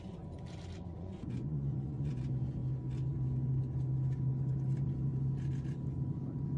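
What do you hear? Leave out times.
Cabin noise of a Japanese maglev test train running at speed: a steady low hum with faint whining tones and light ticking rattles.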